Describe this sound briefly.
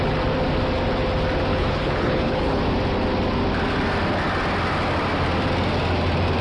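Loud, steady din of industrial processing machinery running, with a constant mid-pitched whine over a low hum.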